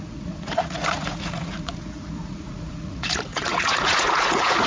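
A hand sloshing and splashing water in a plastic basin of muddy water while rinsing toys: small drips and trickles at first, then louder, busier splashing from about three seconds in.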